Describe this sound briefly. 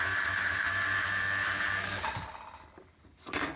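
Foot-pedal flex-shaft rotary tool with a small ball burr running, grinding the hard rubber bite plate of a metal saxophone mouthpiece.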